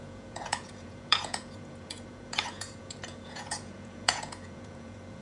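Metal spoon and fork clinking and scraping against a pan as meatballs in broth are stirred: a dozen or so light, irregular clinks, the loudest about a second in.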